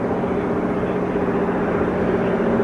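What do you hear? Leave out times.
Caterpillar-powered diesel locomotives, a GP30C and a GP15C, approaching under power in run 8. Their engines give a steady drone that grows louder as they come closer.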